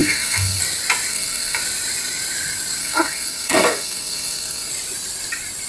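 Steel slotted skimmer clicking and scraping against the frying pan and steel tray as fried sweet corn kernels are scooped out and tipped onto paper towel: a handful of scattered clicks, the loudest near the middle, over a faint steady hiss of hot oil sizzling.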